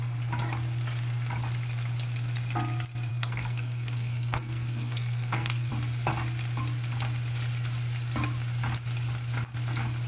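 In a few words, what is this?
frying food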